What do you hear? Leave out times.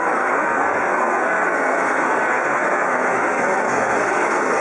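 Trensurb Hitachi electric multiple unit pulling out of the station.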